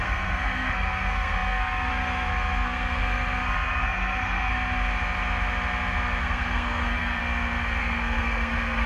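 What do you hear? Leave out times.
BMW S1000RR inline-four sport-bike engine under way on track, heard from the bike itself.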